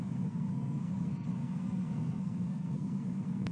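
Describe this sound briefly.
Steady low background rumble with a faint, thin steady tone above it.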